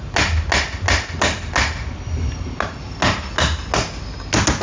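Hand tool tapping the top of the armature shaft of a Diamond Tool Industries DTI205 core drill motor to drive the armature out of its casing. A run of sharp taps, about three a second, stops briefly near the middle, then a second run follows.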